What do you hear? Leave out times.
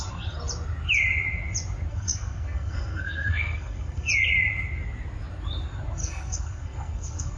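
Wild birds calling.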